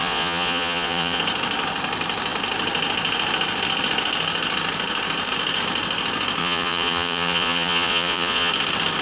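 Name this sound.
Stirling engine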